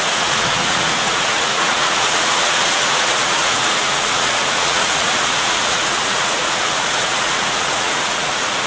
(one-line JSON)
{"title": "Takano, Ritto, Shiga Prefecture, Japan - Thunder Shower", "date": "2014-07-18 18:21:00", "description": "Evening thunder shower in my neighborhood.", "latitude": "35.03", "longitude": "136.02", "altitude": "109", "timezone": "Asia/Tokyo"}